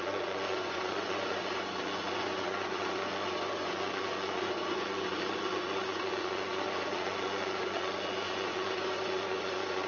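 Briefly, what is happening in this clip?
Sealey metal-cutting bandsaw running steadily, its blade sawing through a metal plate clamped in the vise.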